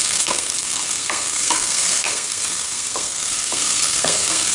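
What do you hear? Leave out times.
Sliced onions sizzling in hot oil and ghee in a pressure cooker, stirred with a wooden spatula that clicks and scrapes against the metal pan now and then.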